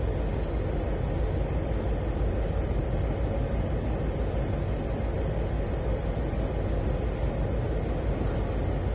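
Steady low rumble and rushing noise aboard a container ship under way in open sea, unchanging throughout.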